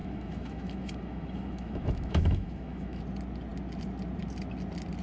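Steady low mechanical hum, with a single dull thump just under two and a half seconds in.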